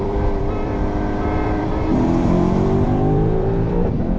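Lexus IS F's V8, with aftermarket headers and a Borla full exhaust, heard from inside the cabin under hard acceleration. The pitch drops sharply at an upshift about two seconds in, climbs steadily, then drops again at another shift about four seconds in.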